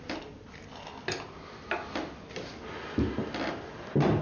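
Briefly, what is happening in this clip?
Scattered light clicks and knocks of small objects being handled.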